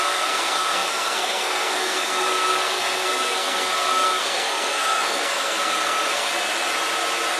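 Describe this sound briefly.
iRobot Roomba 555 robot vacuum running: the steady whirr of its vacuum motor and brushes, with a thin high whine.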